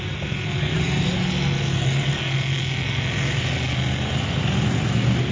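Engines of the racing trucks in a truck-class enduro, running at speed as a steady, loud drone whose pitch wavers slightly.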